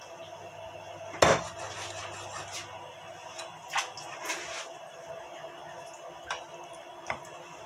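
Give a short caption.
Meat cleaver chopping raw chicken wings on an end-grain wooden chopping board.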